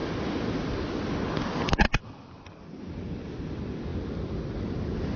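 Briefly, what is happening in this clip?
Ocean surf churning and washing over lava rocks, with wind buffeting the microphone.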